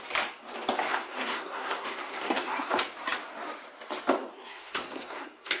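Unpacking noise: cardboard packaging rustling and scraping, with repeated knocks and clatter as a long aluminium Speedskim skimming rule is handled and lifted out of its box.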